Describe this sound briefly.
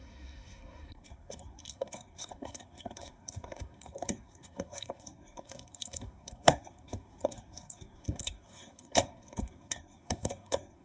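Wire whisk stirring and mashing soft persimmon pulp in a plastic jar of homemade persimmon vinegar.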